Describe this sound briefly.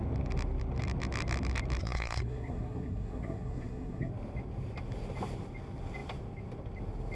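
A car being driven on a wet road, heard from inside the cabin: steady engine rumble and tyre noise on the wet tarmac.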